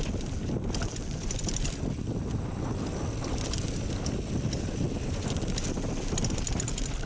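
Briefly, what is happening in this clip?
Wind buffeting an action camera's microphone while a Kona Honzo ST hardtail mountain bike rolls along dirt singletrack, a steady low rumble.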